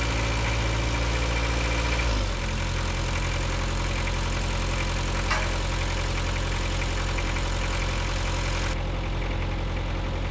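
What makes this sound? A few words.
excavator engine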